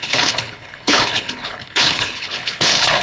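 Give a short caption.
Bolo knife chopping.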